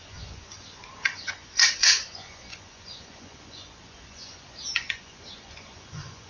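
The opening front door of a 1/32 Bburago Alfa Romeo Giulietta diecast model car being pushed shut: a few light clicks, then two sharp clicks about one and a half seconds in as it snaps closed. A few fainter clicks follow about four and a half seconds in as the model is handled.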